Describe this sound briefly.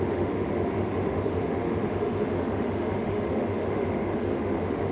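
Army tugboat's engine running steadily while the tug pushes a barge: a continuous mechanical drone with a steady hum.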